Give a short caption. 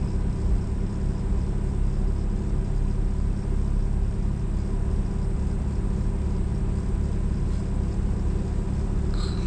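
Car engine idling steadily, a low even hum.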